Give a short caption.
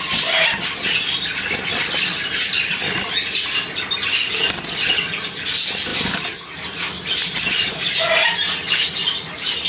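Male European goldfinch singing: a continuous, rapid liquid twittering of high chirps and trills, with a few soft knocks among it.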